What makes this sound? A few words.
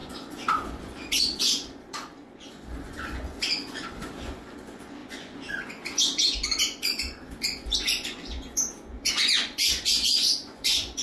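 parakeet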